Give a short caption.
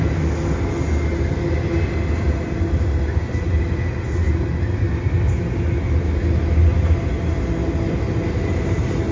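CN double-stack container train rolling past close by: a steady rumble of its well cars' wheels on the rails, with a faint high wheel squeal.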